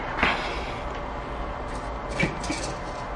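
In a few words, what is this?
servo motor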